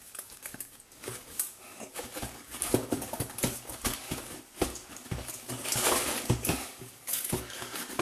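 Cardboard box wrapped in filament packing tape being handled and picked at with gloved fingers: scattered taps, scrapes and rustles, with a longer scratchy stretch about five and a half seconds in.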